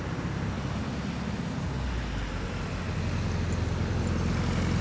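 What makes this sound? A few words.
traffic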